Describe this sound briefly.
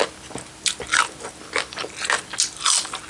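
Close-miked chewing and mouth sounds of a person eating spicy som tam (Thai papaya salad) with rice noodles: a dense run of short sharp clicks and wet smacks.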